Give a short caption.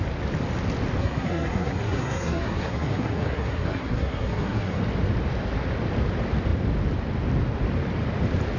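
Wind buffeting the microphone in uneven gusts over the steady rush of a fast, choppy river.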